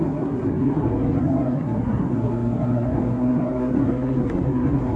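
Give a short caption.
2.0 TDI four-cylinder diesel car engine accelerating hard from a standstill through the gears, heard from inside the cabin: the engine note climbs, drops back at each upshift and climbs again.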